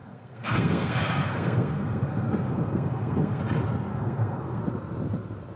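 A thunderclap breaks suddenly about half a second in and runs into a long, low rolling rumble that slowly fades.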